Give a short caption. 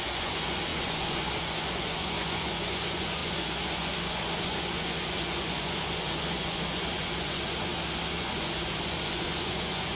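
Large sawmill band saw running and ripping a thick mahogany log into planks: a steady, unbroken machine drone mixed with the noise of the blade cutting the wood.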